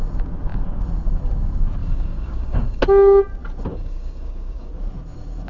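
One short car horn blast, about halfway through, over the steady rumble of engine and road noise from a car driving.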